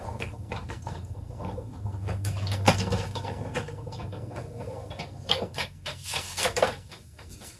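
Big Shot hand-cranked die-cutting machine being turned to cut a die through cardstock, with irregular clicks and creaks from the crank and the plates passing through the rollers, over a steady low hum.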